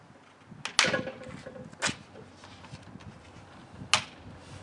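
Side cutters snipping the excess tails off nylon cable ties: three sharp snips, about a second in, at two seconds and just after four seconds.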